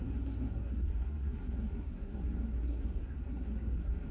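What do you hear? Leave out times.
An engine idling steadily, with faint short bird chirps scattered over it.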